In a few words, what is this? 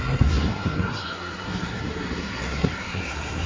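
garbage truck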